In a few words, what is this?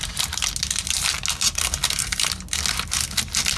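foil wrapper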